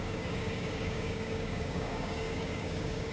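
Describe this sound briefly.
Steady hiss and hum of a TIG welding arc running on a 2-inch pipe test coupon, with a constant mid-pitched drone underneath.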